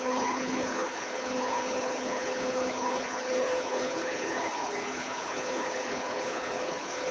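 Water-pump room machinery running steadily on emergency generator power: an even whirring rush with a faint steady hum laid over it, from the booster pumps and ventilation fans.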